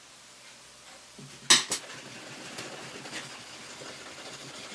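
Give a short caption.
Metal clinks, knocks and rubbing from lathe parts being handled, with a few sharp knocks.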